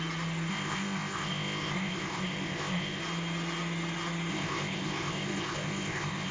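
Electric stand mixer running steadily at high speed, its whisk beating a thick strawberry flan and whipped-cream mixture: an even motor hum and whine with the whirr of the whisk in the bowl.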